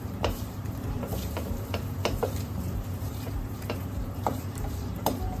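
Wooden spatula stirring and scraping ghee and flour around a stainless steel pan, with irregular light clicks as the spatula taps the metal.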